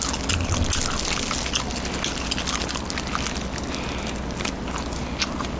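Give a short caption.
A person eating fried chicken: crisp crunching bites and chewing, with irregular sharp crackles scattered throughout.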